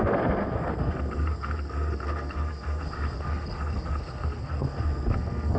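Chairlift running: a rhythmic low rumble from the haul cable and its wheels, with faint clicks. Wind buffets the microphone in the first moment.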